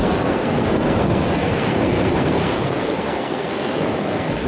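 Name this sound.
ocean waves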